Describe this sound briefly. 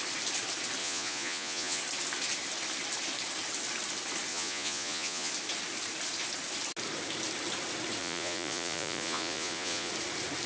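Steady rain falling on tiled roofs and wet concrete, with water running off the roof eaves.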